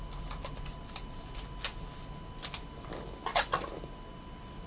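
Light clicks and plastic rustles of a trading card being handled and slid into a clear plastic sleeve, with a small cluster of clicks a little past halfway.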